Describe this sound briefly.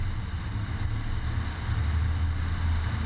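Lexus IS300's 2JZ-GE inline-six running hard through an autocross run, rising and falling with throttle, heard through an aftermarket cat-back exhaust under a constant heavy low rumble.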